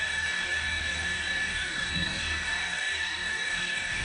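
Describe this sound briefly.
A KDS 450Q electric RC helicopter's motor and rotor whining steadily in flight, picked up by the onboard camera.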